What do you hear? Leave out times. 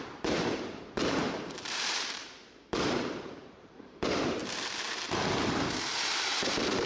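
Trigger Happy 32-shot 1.3G firework barrage cake firing.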